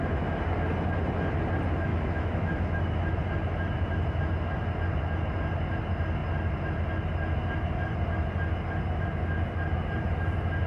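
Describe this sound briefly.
Diesel locomotives idling, a steady low rumble.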